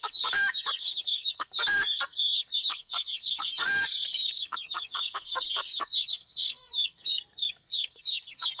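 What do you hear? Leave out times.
Domestic chicks peeping continuously in a rapid, high-pitched chorus.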